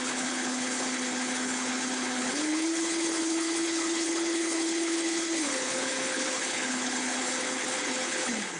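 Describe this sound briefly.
Vitamix blender running, blending water, sugar, ice and a whole lemon into lemonade.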